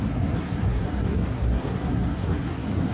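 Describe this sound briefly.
Steady rumbling noise of a steam train heard from an open passenger car riding behind two Shay geared steam locomotives, with the locomotives' exhaust and the wheels on the rails merging into one continuous rumble.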